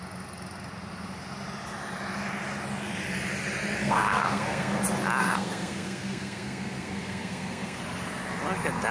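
A steady low engine rumble that swells about halfway through and then eases off, with a brief vocal sound near the end.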